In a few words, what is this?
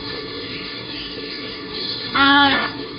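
bird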